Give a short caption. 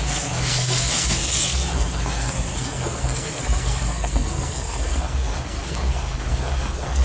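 Water rushing steadily along a narrow concrete drainage ditch.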